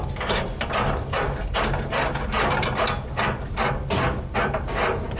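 Rapid clicking of a ratchet mechanism worked by hand at a breaker cubicle, about four to five clicks a second.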